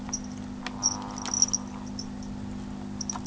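Ice cubes in a water bowl clinking with brief high-pitched rings, and water lightly splashing, as a kitten paws at the ice, over a steady low hum.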